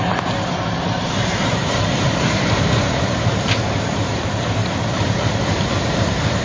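Twin WDM-3D ALCO-design diesel locomotives working under power as they accelerate, a steady loud low engine drone.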